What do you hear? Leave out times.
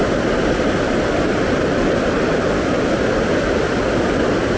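Shallow mountain stream running steadily over stones in a riffle.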